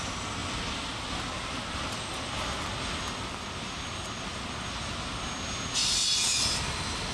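Stationary EF64 electric locomotive with a low, steady rumble. A short burst of air hissing comes about five and a half seconds in, and another starts near the end and keeps going.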